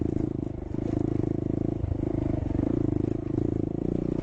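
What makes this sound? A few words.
motorcycle engine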